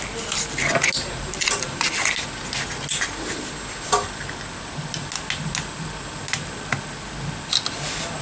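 Irregular light clicks and taps of a Samsung Galaxy J7 (2017) replacement display module being handled and fitted against the phone's housing. The two loudest clicks come about one and three seconds in.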